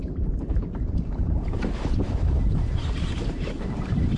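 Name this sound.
wind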